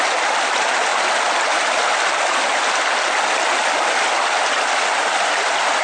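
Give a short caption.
Shallow stream running over stones and gravel: a steady, even rush of water.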